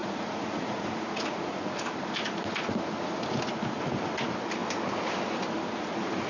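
Kittens' paws and claws scuffling on carpet and a fabric cat cube: irregular light clicks and scuffs over a steady faint hiss.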